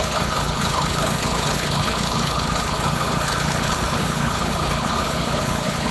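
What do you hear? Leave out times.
Rayco RG 1625 stump grinder's gasoline engine running steadily while its Greenteeth cutter wheel grinds a stump, throwing wood chips.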